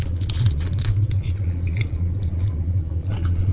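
A plastic action figure handled and posed in the hand: faint scattered clicks, scratches and rubbing from its joints and the fingers on its plastic, over a steady low hum.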